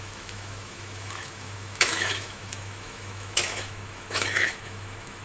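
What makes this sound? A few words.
spoon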